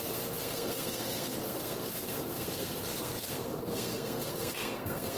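Black screen paint being spread on a wall, a steady rubbing in quick repeated strokes of the applicator.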